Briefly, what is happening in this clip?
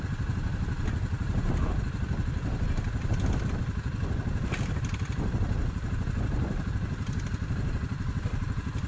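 Off-road motor engine idling steadily close by, with a fast, even low pulse and an occasional sharp click.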